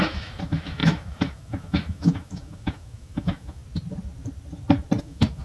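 Irregular small clicks and knocks, roughly two a second, from hand work on a cabinet as its black door handles are taken off to be swapped, with a louder knock near the end.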